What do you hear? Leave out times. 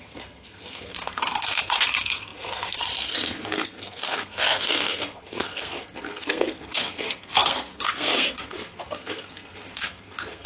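Close-miked eating of pani puri: crisp fried puri shells cracking and crunching between the teeth, with wet chewing of the spiced water filling, in irregular bursts.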